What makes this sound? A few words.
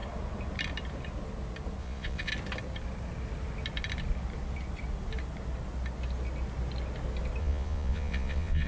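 wind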